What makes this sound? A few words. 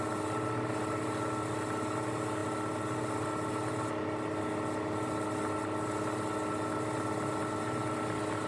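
engine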